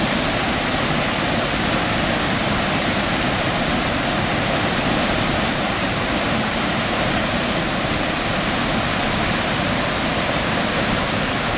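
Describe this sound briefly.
Tall waterfall pouring over a cliff and cascading down across rocks: a steady, unbroken rush of falling water.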